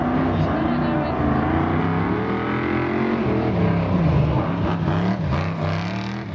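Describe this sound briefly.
BriSCA F1 stock car's V8 engine running round the oval, its revs rising and falling repeatedly.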